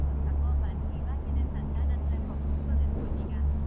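Motorcycle engine idling with a steady low hum.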